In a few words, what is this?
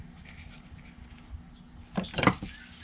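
hand tools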